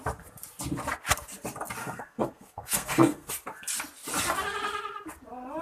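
Goats bleating: one call ends just after the start, another long call comes around the middle to late part, and a third begins near the end, with scattered clicks and knocks between the calls.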